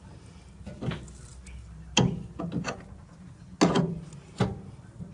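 Wrench turning an 18 mm tap by hand into an undersized 16 mm hole in aluminium: a series of sharp metallic clicks and clunks, roughly one a second and unevenly spaced, as the oversized tap is forced through the soft metal.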